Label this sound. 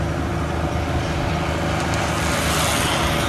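engine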